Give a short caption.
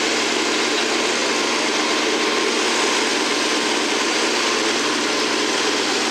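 Farm stock pulling tractor's engine running steadily under load as it drags a weight-transfer sled down the track.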